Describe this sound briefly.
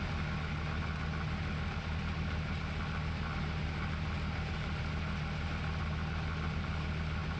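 Tecnam P2002 Sierra's Rotax 912 four-cylinder engine and propeller running steadily in flight, heard inside the cockpit as an even, low drone.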